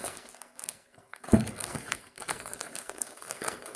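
Plastic mailing-bag packaging crinkling and rustling as it is handled, with one thump about one and a half seconds in.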